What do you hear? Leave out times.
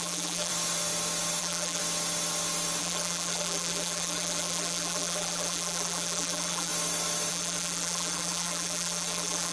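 Knuth RSM 1000 cylindrical grinder internal-grinding a bore, the workpiece turning in the chuck while the grinding spindle runs inside it. A loud, steady machine hum with several held tones under a high hiss.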